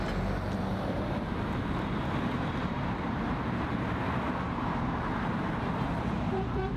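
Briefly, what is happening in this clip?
Lorries and cars running past at a roundabout, with two horn toots.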